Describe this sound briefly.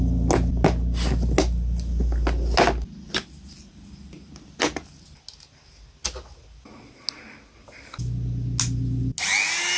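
A few scattered clicks and knocks.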